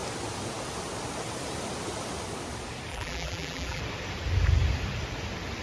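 Steady rush of a shallow river's flowing water, with a brief low rumble about four seconds in.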